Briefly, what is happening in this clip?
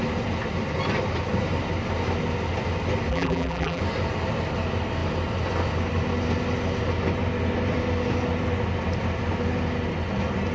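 A vehicle driving steadily over a rutted, snow- and slush-covered road: an even engine hum with tyre and road rumble, unchanging throughout.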